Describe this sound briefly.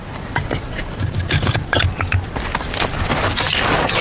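Clay tiles clicking and knocking against each other as they are set down and stacked by hand.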